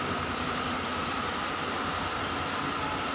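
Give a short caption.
Steady machine noise with a constant high whine, even and unbroken throughout.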